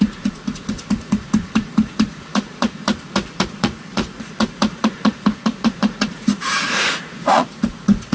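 A hand knocking rapidly and repeatedly on a drywall wall, about three to four knocks a second, to find a wooden stud behind it by the change in sound. A brief rustle of the hand on the wall comes about six and a half seconds in.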